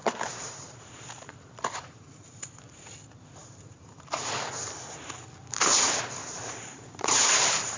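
Hands squeezing and crumbling handfuls of dry, lumpy dirt and letting it fall back into the pile. A few sharp cracks of clumps breaking in the first half, then three rushes of falling, crunching soil, the last two loudest.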